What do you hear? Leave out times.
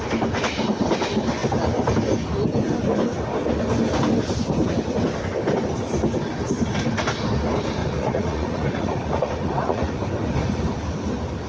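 Passenger train running at speed, with the wheels clattering over the rail joints above a steady rumble of the coaches.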